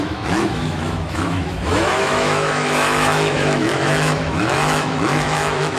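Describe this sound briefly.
Grave Digger monster truck's supercharged big-block engine revving hard in repeated surges, its pitch sweeping up and falling back again and again.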